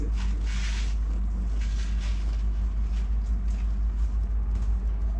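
Steady low rumble and faint steady hum of a DB Class 430 S-Bahn electric multiple unit, heard from inside the passenger car, with a few short hissing noises about a second and one and a half seconds in.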